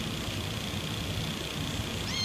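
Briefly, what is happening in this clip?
Domestic cat giving six short, high-pitched meows at irregular intervals, each one sliding down in pitch. A steady low hum runs underneath.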